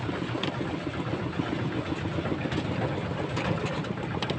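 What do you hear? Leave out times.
A small motorcycle engine running steadily at an even cruising speed, heard from on the moving bike.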